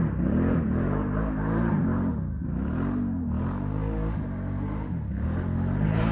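Quad (ATV) engine, its revs rising and falling again and again, roughly once a second, as the throttle is opened and eased off on a steep, rough dirt descent.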